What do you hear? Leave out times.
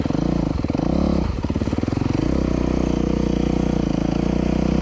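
Dirt bike engine running under way at steady revs. The note briefly drops and picks up again about a dozen times as the throttle is rolled off and on.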